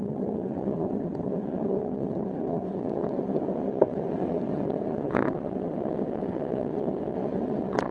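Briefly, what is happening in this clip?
Bicycle moving off from a stop on a rain-soaked road.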